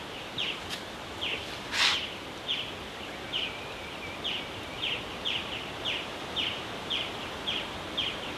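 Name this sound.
bird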